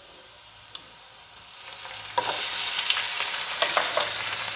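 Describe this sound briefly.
Raw boneless chicken pieces sizzling hard in hot oil and fried onions in a non-stick frying pan.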